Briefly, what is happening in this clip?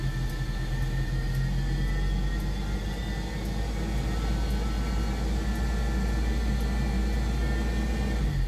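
Toyota Kijang 7K carbureted four-cylinder petrol engine, cold, held at raised revs of about 2000 rpm.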